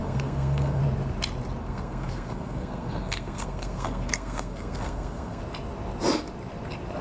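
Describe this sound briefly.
A person chewing with the mouth open and crunching raw vegetables, raw yard-long beans among them.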